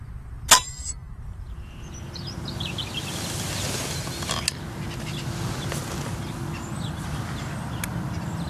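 A single test shot from an FX Crown .22 pre-charged air rifle, fired at a stick about half a second in: a sharp crack with a short ringing tail. It is followed by a quieter outdoor background with a faint click a few seconds later and small birds calling near the end.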